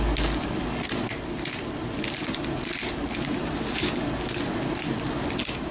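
Plastic 3x3 speedcube (an Aolong v2) turned slowly face by face while an algorithm is worked out, its layers giving irregular sharp clicks and clacks, about one or two a second.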